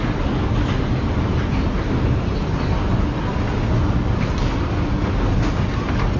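A 1980s Hitachi escalator running, heard while riding it: a steady low mechanical rumble from the moving steps and drive, with a few faint clicks.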